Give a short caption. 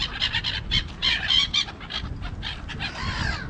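A flock of birds calling at once, many short calls overlapping.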